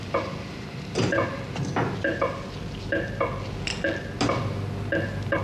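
Steel surgical instruments clinking and tapping against each other in irregular light clicks, several times a second at moments, with a few louder clatters.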